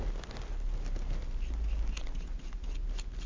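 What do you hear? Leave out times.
Light scratching and small clicks of a small paintbrush on wooden craft pieces, with rustles of the pieces being handled on a kraft-paper-covered table. A low steady hum runs underneath.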